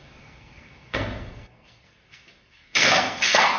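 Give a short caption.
A knife blade striking and slicing through a plastic water bottle on a wooden workbench.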